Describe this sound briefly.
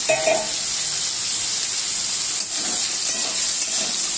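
Crab pieces frying in hot oil in a steel wok, a steady loud sizzle. A metal spatula stirs them.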